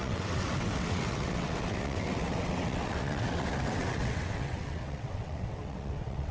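Small ocean surf breaking and washing ashore: a steady rush of waves that swells about halfway through, with wind rumbling on the microphone.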